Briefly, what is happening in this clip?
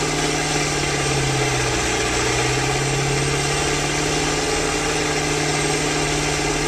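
Tub grinder grinding round hay bales: a loud, steady diesel engine drone over the grinding noise.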